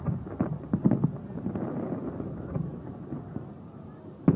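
Aerial fireworks exploding in quick, irregular succession, with a louder cluster of bangs near the end.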